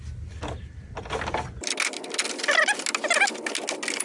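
Plastic clips of a 3rd-gen Toyota Tacoma TRD Pro grille insert clicking and snapping as it is pressed into the grille frame, with the plastic creaking. Faint clicks at first, then a rapid run of sharp clicks from about two seconds in.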